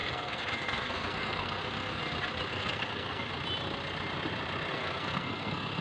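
Diesel dump truck engine running steadily as the truck backs slowly over a gravel pile. Its reversing beeper chirps repeatedly through the first half.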